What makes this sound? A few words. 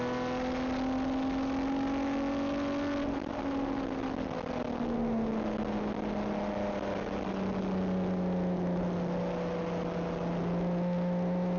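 car engine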